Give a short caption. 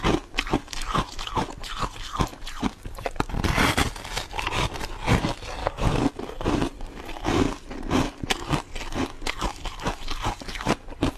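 Snowflake-shaped slab of porous foam ice being bitten and chewed.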